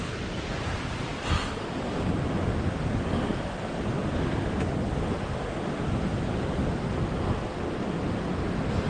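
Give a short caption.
Steady rushing of falling water from a nearby waterfall.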